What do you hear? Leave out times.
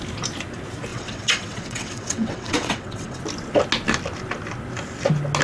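A person chewing a mouthful of food with the mouth closed: faint, scattered soft mouth clicks and smacks.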